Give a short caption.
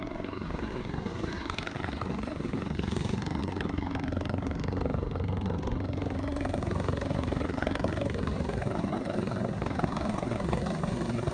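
NYPD helicopter flying low overhead, the rapid beat of its main rotor blades and its engine running steadily.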